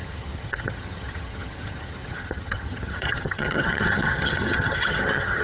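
A loaded canoe and its gear being handled: a couple of sharp knocks in the first half, then from about halfway a busy stretch of clatter and rustling.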